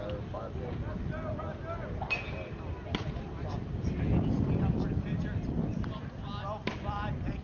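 Indistinct talking from several people over a steady low rumble, with a few sharp clicks.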